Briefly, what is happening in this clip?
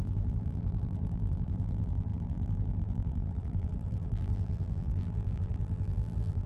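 Steady low drone inside the cab of a car-transporter truck cruising on a motorway: its diesel engine and tyre noise.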